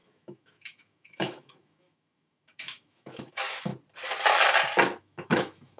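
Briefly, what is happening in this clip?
Plastic Lego parts of a coin-operated Lego candy machine clicking and clattering as it is handled to get at the quarter tray. Scattered clicks come first.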